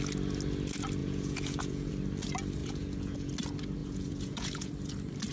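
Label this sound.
vehicle engine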